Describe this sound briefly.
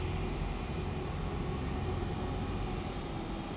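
Jet aircraft engine noise across an airport apron.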